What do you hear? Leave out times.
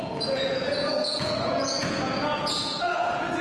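A basketball being dribbled and bouncing on a hardwood gym floor, with players' voices, all echoing in a large gymnasium.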